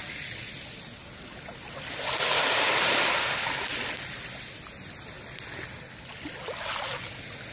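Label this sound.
sea waves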